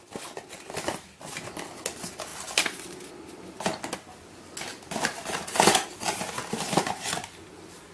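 Unboxing a puzzle box: scissors cutting the packaging, then a paper instruction sheet rustling and crinkling, with irregular handling clicks that are busiest and loudest in the middle.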